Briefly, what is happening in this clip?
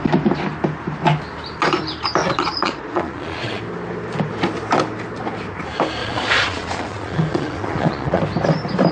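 Screwdriver working the screws out of a motorcycle's plastic airbox lid: irregular small clicks, ticks and brief scrapes of tool, screws and plastic being handled, over a faint steady low hum.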